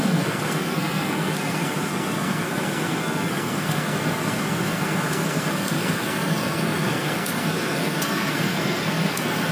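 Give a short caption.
Steady cabin rumble of a Boeing 777-300 taxiing, heard from a seat over the wing: engines at idle and the air-conditioning airflow.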